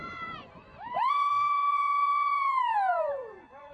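A spectator's high-pitched cheering yell: a short call, then one long held shout of about two seconds that falls in pitch at the end, urging on the passing riders.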